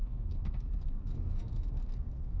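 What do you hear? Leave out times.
Steady low rumble of a vehicle driving at highway speed, heard from inside the cab.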